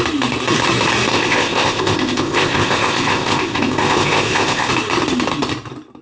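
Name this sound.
blender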